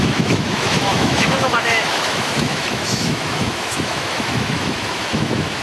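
Wind on the microphone over sea waves washing against shore rocks: a steady rushing noise.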